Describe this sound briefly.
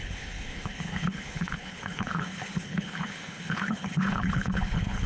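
Water sloshing and splashing irregularly against a camera held at the surface by a swimmer in a waterfall pool, over a steady low rumble of falling water.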